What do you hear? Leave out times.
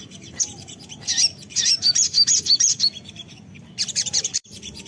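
Male olive-backed sunbird singing.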